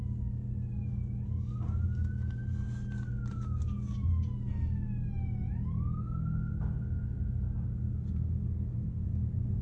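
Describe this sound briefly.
Emergency-vehicle siren wailing.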